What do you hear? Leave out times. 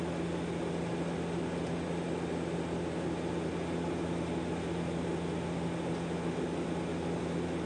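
Cabin noise of a Bombardier DHC-8-Q400 turboprop in level cruise, heard from a window seat beside the propeller of its Pratt & Whitney PW150A engine: a steady drone with several steady low hums that do not change.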